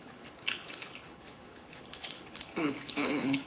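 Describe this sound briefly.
Close-up eating of cooked blue crabs: sharp, irregular cracks and clicks of shell being broken and picked apart by hand, among soft wet chewing and smacking.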